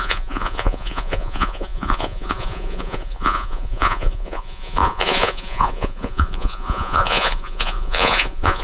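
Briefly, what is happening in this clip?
Crunching and chewing of lumps of chalk and clay, a dense run of small sharp crunches with a few louder cracks, picked up close to the mouth.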